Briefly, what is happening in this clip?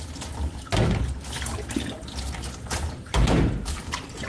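Washing up at a kitchen sink: tap water running and splashing while dishes and drinking glasses are rinsed, with repeated clinks and knocks as they are handled and set down. A few of the clinks ring briefly like glass.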